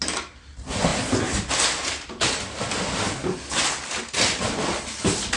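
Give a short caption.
Brown kraft packing paper being pulled out of a shipping box and crumpled by hand: a dense, continuous crackling rustle.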